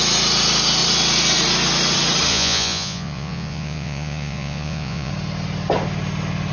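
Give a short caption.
Wood-Mizer LT15 portable sawmill's engine running while its band blade finishes a cut through a pine cant.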